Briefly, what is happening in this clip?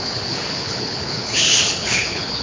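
Insects droning steadily at one high pitch in the forest.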